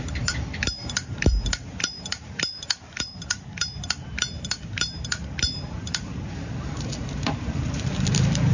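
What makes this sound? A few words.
lighter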